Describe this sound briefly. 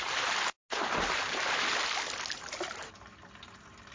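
Water pouring, splashing and trickling off wet hanks of yarn into a dye vat. It comes in several stretches that start and stop abruptly.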